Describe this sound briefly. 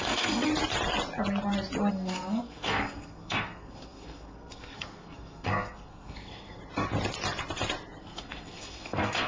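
A tarot deck being shuffled by hand: irregular sharp taps and slaps of the cards.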